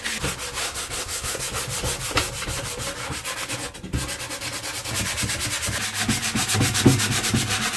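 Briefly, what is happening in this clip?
Sandpaper rubbed by hand over the metal body of an old paraffin can: faint, quick back-and-forth scratching strokes, broken by two brief pauses.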